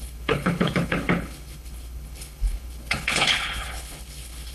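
A spatula knocked against a plastic blender jar and lid in a quick run of about six taps, shaking off purée, then a short scrape of the spatula a little after three seconds in.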